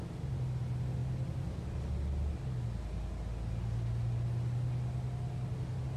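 Volvo B9TL double-decker bus under way, heard from the upper deck: a steady low drone of its diesel engine and drivetrain with road noise, the drone's pitch changing about two and a half seconds in.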